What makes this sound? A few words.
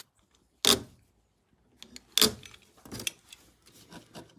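sanding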